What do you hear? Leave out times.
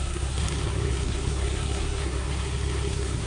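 Motorcycle engine running steadily while riding along a rough dirt road.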